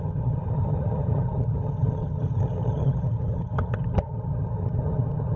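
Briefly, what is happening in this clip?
Steady low rumble of wind and road noise on a bicycle-mounted GoPro while riding along a street with traffic.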